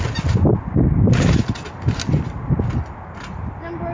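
Trampoline being bounced on: a run of low thuds from the mat and frame, quieter in the last second.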